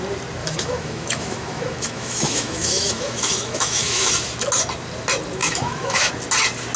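Close-up mouth sounds of someone eating pancit canton noodles: a hissy stretch of sucking in noodles around the middle, then a run of sharp wet clicks and smacks from chewing in the last few seconds.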